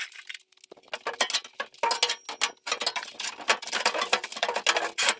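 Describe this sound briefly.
An angle grinder spinning down after cutting steel.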